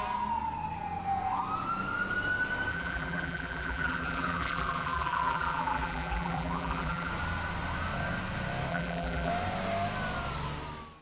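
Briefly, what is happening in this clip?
Sutphen ladder fire truck's siren sounding.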